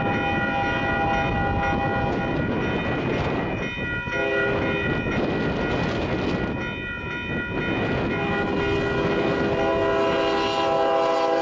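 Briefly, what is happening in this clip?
Railroad crossing bell ringing steadily, starting as the crossing signals activate.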